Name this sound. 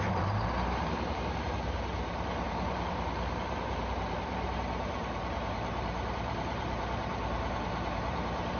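engine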